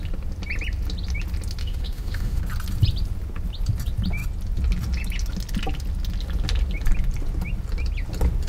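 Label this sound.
chicks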